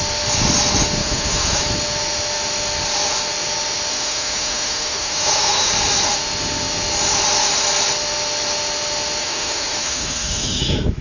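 Belt grinder running with a steady whine and hiss while a forged steel axe head is pressed to the belt in several short passes. Near the end the whine falls in pitch and the sound stops.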